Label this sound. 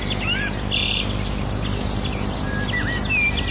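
bird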